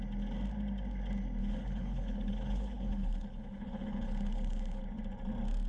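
Scooter engine running steadily at low speed as the scooter rolls slowly, the engine note holding fairly even with small rises and dips.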